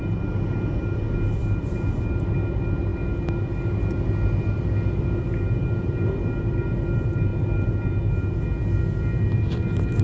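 Steady low rumble of a freight train's diesel locomotives at a grade crossing, with a few steady high-pitched tones above it and a couple of faint clicks near the end.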